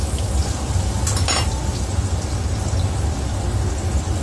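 Rounds of flour dough (arepas) frying in hot oil in a frying pan, a steady sizzle, with a single metal click of a fork about one and a half seconds in.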